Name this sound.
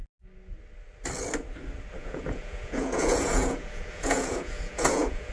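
jib track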